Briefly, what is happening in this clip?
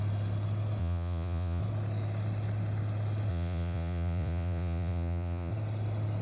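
Steady low mechanical hum at an unchanging pitch, with a wide even hiss over it.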